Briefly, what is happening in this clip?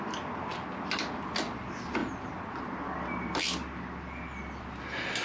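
Scattered small clicks and taps of a hand tool tightening the two clamp screws of a motorcycle clutch master cylinder on the handlebar, done alternately to pull the clamp down evenly.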